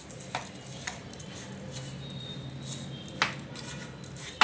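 Semolina and yogurt being mixed in a bowl: a gritty scraping rustle with a few sharp clicks, the loudest just before the end.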